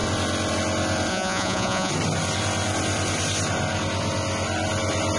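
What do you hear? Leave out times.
High-speed buffing machine running steadily with a dense mechanical hum.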